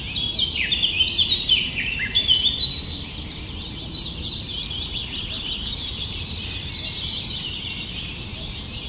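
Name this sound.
birds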